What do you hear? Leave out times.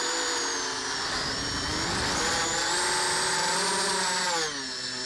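Small drone's electric motors whining, the pitch rising and falling with the throttle.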